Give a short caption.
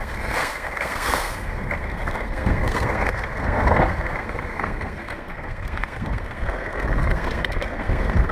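Wind buffeting a mountain-bike action camera's microphone, mixed with the rattle and knocks of a downhill bike and its tyres over a rough dirt trail. The sound is dull and muffled.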